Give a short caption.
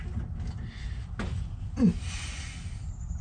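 Scattered clicks and knocks of parts being handled and clamped.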